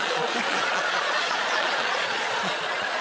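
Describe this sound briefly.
Studio audience laughing loudly and steadily, many voices at once.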